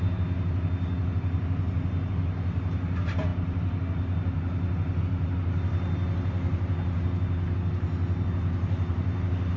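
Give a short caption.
Steady low mechanical hum, even and unchanging, with a few faint clinks.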